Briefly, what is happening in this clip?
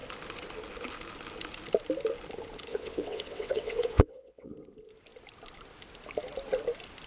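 Muffled underwater water noise picked up by a submerged camera.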